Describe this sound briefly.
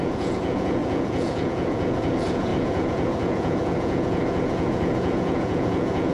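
Freight train moving on the rails behind an EMD SW-800 switcher locomotive: a loud, steady rumble of engine and wheels.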